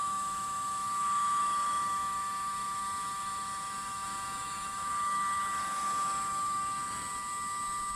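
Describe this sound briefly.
Tiny handheld electric mini leaf blower running with a steady high motor whine as it blows wet acrylic paint across a canvas.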